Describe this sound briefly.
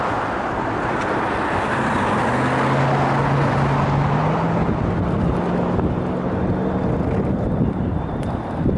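Road traffic noise of cars passing on the road alongside, mixed with wind on the microphone of a bicycle-mounted camera.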